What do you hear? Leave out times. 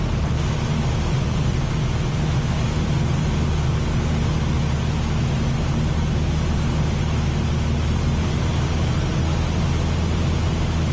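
Cessna 152's four-cylinder Lycoming O-235 engine and propeller in level cruise, a steady, unchanging drone heard from inside the cockpit.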